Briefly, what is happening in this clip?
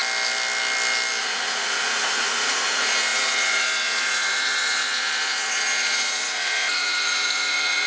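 Rockwell radial arm saw with a quarter-inch dado head running and cutting a quarter-inch groove along plywood drawer pieces as they are fed past the cutter.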